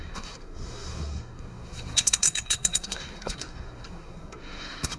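Old corroded coins clinking and rattling in a small clay pot, a quick run of sharp metal clicks about two seconds in lasting around a second, with a few lighter clinks near the start.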